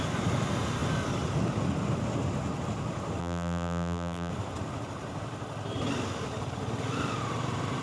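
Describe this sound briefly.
Motorcycle on the move: heavy wind rush on the microphone with the engine running underneath.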